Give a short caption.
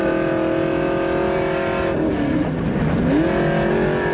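Super stock race truck's engine heard from inside the cab under racing throttle, revs repeatedly dropping and climbing as the driver lifts and gets back on the gas.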